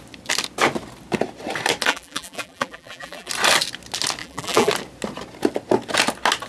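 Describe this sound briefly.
Plastic trading-card pack wrappers being torn open and crinkled by hand in quick, irregular rips and rustles.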